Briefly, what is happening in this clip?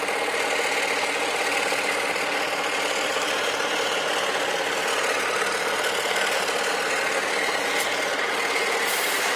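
MAN TGS race truck's diesel engine idling steadily, without revving.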